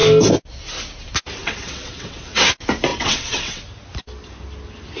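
Scattered rustling and soft knocks from tending the firebox of a wood-fired brick stove, with a short louder sound right at the start.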